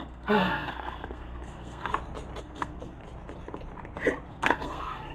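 Light handling noises at a table: scattered sharp clicks and taps, the loudest a pair near the end, with a brief falling vocal sound, like a short 'oh' or laugh, about half a second in.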